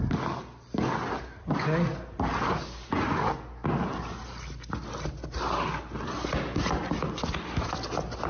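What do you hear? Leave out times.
A plastic wallpaper smoother rubbing over pasted natural veneer wallcovering, worked up and down along a fresh double-cut seam, with frequent short knocks and taps as the tool and hand handle the paper.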